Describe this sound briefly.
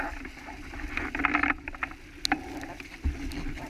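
Water rushing and splashing along the hull of a sailboat moving at speed, with irregular slaps of spray hitting the boat and camera over a steady low hum.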